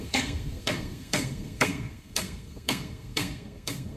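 Steady, rhythmic knocking of a hand tool striking something, about two blows a second.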